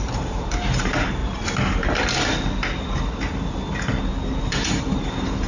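Scattered light clicks and taps of a sheet-metal equipment chassis being handled, with a cluster of taps about two seconds in and another click near the end as the upper case is brought over it.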